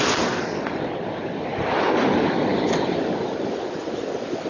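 Sea surging and washing over a rock ledge, swelling about one and a half seconds in and then easing off, with wind on the microphone.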